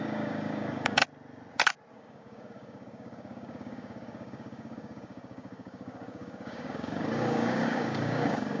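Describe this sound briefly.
Honda 500 ATV single-cylinder engine running steadily under way.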